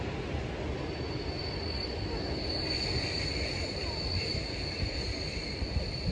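A loud, steady rumble with a thin, high squeal held from about a second in until near the end.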